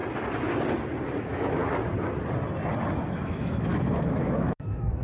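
Aircraft engine noise from a fixed-wing aircraft in flight, steady and rough with a crackle. It cuts off abruptly about four and a half seconds in and resumes a moment later.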